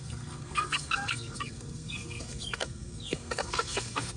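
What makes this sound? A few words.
chicken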